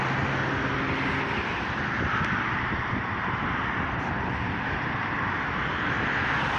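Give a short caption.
Steady noise of road traffic driving across the bridge alongside the footway. Single vehicles swell and fade as they pass.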